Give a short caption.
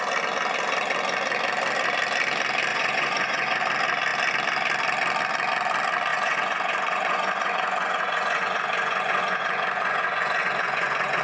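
RC M26 Pershing model tank's sound unit playing a simulated tank engine start-up and steady idle.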